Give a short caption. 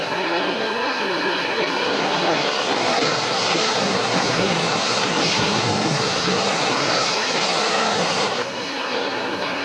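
John Deere 8820 combine harvesting: a loud, steady drone of its diesel engine and threshing machinery.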